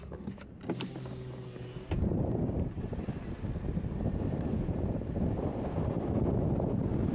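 Subaru car driving slowly over a rough desert dirt track, with a low steady engine hum. From about one and a half seconds in, wind rushes over the microphone held out the open window, together with tyre noise from the dirt, growing slightly louder toward the end.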